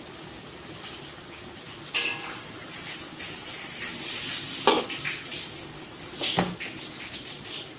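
A metal spoon stirring fish and sauce in a cooking pot, knocking against the pot with three sharp clinks about one and a half, four and a half and six seconds in, over a low steady hiss of the simmering sauce.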